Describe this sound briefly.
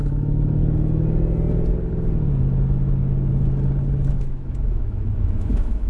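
Jaguar XKR's supercharged 4.2-litre V8 heard from inside the cabin while driving.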